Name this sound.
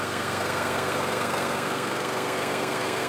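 lawn mower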